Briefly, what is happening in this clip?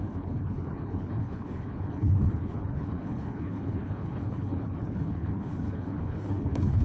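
A car being driven: steady low rumble of road and engine noise.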